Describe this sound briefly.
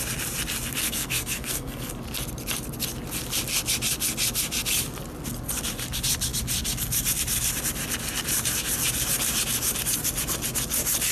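Toothbrush bristles scrubbing a brass loom jack coated with Bar Keeper's Friend cleanser, in quick circular strokes, to scour off tarnish and built-up grime. The brisk scratching runs on with a few brief pauses.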